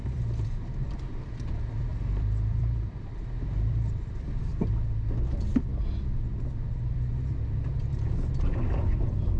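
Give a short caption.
Toyota FJ Cruiser's 4.0-litre V6 engine running under load as the 4x4 crawls up a steep rocky dirt hill. It is heard first from a distance, fading.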